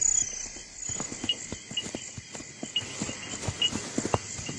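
Zebra hooves stepping through grass: scattered, irregular soft clops and knocks. Night insects chirp briefly throughout.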